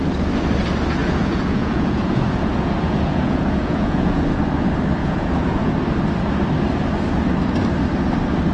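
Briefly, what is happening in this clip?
A concrete mixer and its hoist running continuously with a loud, steady machine rumble.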